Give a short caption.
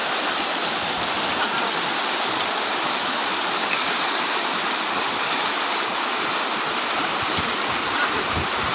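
Shallow river rapids rushing steadily over rocks.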